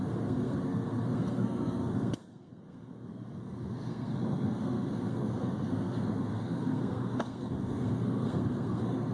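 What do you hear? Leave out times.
Compressed air from a blow gun cleaning off a crankshaft.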